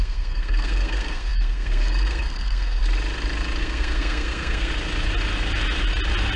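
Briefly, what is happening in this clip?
Racing kart's engine running at speed as the kart laps the track, its pitch rising and falling with the revs, over a heavy low rumble.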